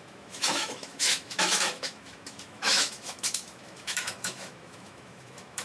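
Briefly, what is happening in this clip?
A pen being drawn along a metal straightedge on a rusty steel sheet while lines are marked out.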